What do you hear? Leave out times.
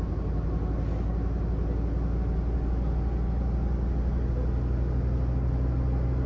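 Scania N230UD double-decker bus's diesel engine and drivetrain heard from inside the passenger saloon while the bus is under way: a loud, steady low drone.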